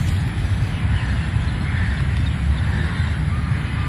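Crows cawing now and then in the background over a steady low rumble.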